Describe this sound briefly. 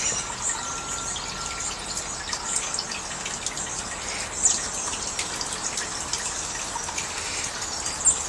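Water trickling steadily from a bamboo spout, with a few short, high bird chirps scattered through it.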